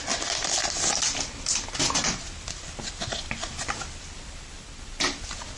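Plastic wrapper of a trading-card pack crinkling and tearing as it is opened, then the cards being handled and leafed through. The crackling is densest in the first couple of seconds and thins out after.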